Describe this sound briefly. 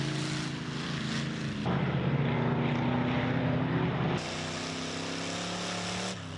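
Monster truck engines running and revving as the trucks drive over loose dirt. The engine note rises and falls and changes abruptly several times.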